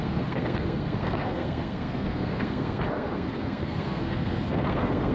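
Wind rushing over the microphone on a small motorboat under way across calm water, over the steady running of the boat and its passage through the water, with a few brief splashes against the hull.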